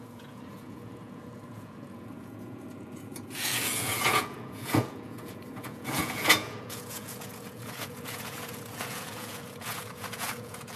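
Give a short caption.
Metal grill grates and the heat diffuser plate being pulled out of a Yoder YS640s pellet grill, metal scraping on metal.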